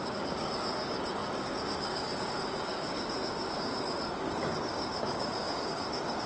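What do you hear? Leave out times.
Insects singing in a steady, fast-pulsing high trill, over a steady outdoor background noise.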